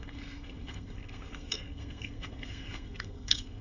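A person chewing a mouthful of soft chickpea-and-vegetable patty: faint, irregular little clicks and smacks of the mouth over a low steady hum.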